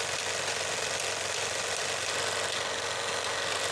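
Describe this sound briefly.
Film projector running.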